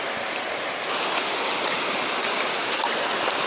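Footsteps on dry fallen leaves, about two steps a second, starting about a second in, with one sharper crack about three seconds in, over a steady hiss of flowing water.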